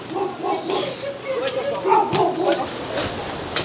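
A dog barking in a quick run of short yaps, with a few sharp clicks mixed in.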